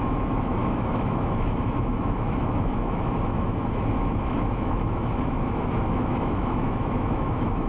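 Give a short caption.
Steady road and engine noise inside a car cruising at motorway speed, picked up by a dashcam's built-in microphone.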